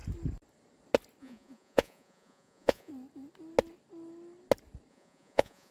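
Sharp, single blows repeated steadily about once a second, like chopping or hammering by hand, with brief low humming sounds between them.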